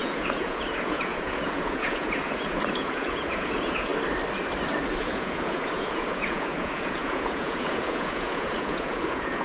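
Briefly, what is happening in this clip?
River water running steadily, an even rushing hiss.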